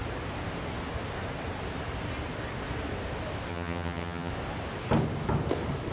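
Steady rushing noise of an indoor pool hall. About five seconds in comes a short, sharp burst and another about half a second later, around the springboard diver's entry into the water.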